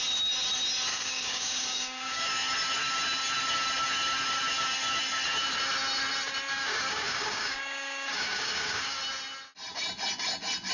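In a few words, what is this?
rotary tool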